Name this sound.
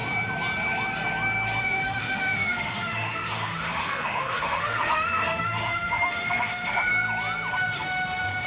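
siren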